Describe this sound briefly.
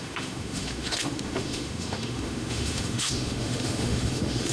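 Green husks being torn off ears of fresh corn by hand: crisp rustling broken by a few sharp ripping snaps.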